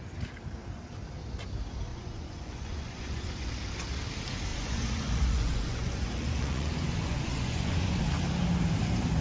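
Street traffic: a motor vehicle's engine running with a steady low hum over a hiss, growing louder through the second half.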